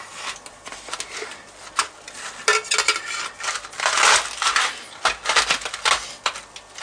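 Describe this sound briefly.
Flat metal spatula scraping and scoring a sheet of frozen ice cream base in a stainless steel pan set over crushed ice.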